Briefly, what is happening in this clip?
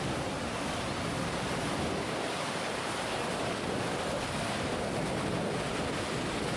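Steady rushing noise of wind blowing over the microphone, swelling now and then in gusts.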